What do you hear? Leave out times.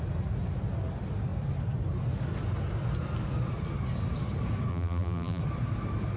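Outdoor forest ambience.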